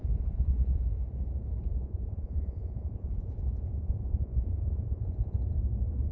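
Intercity coach driving on a wet highway, heard from inside the front of the cabin: a steady low rumble of engine and road noise.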